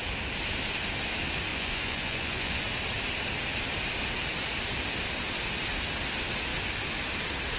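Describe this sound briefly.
Steady rushing of water, like a mountain stream or falling rain, with no distinct events.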